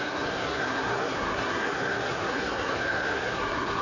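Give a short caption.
Whole steamed chickens deep-frying in a wide karahi of hot oil: a loud, steady sizzle.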